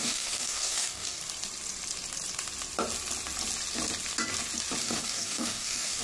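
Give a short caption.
Sliced bitter gourd frying in hot sesame oil, a loud sizzle that slowly dies down as the slices settle. A perforated metal ladle stirs them.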